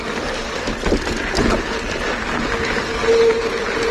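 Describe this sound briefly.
Mountain bike descending a loose, rocky dirt trail: a steady rush of tyre and ride noise broken by many sharp clicks and knocks as the bike rattles over rocks and loose gravel.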